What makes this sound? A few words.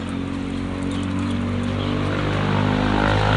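engine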